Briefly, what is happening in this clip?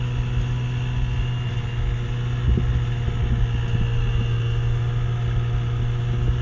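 Polaris Indy 500 LX wide-track snowmobile's two-stroke twin engine running steadily at low speed in low range while packing trail through deep fresh snow, with a few brief knocks along the way.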